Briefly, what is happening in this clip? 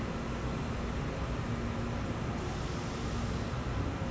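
Steady machine-shop din from CNC lathes and shop machinery running.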